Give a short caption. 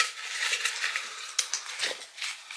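Folded paper slip rustling and crinkling as it is handled and unfolded by hand.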